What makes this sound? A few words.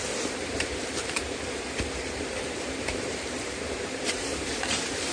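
hand hoe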